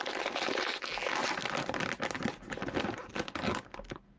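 Plastic snack bag of pretzels crinkling and rustling loudly as it is handled open, with a short lull near the end.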